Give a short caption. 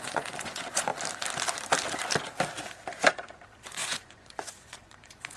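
Plastic-wrapped hockey card packs crinkling and rustling as they are pulled out of a 2011-12 Elite card box and stacked.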